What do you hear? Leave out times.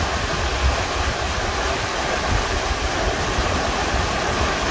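Steady rush of a mountain stream.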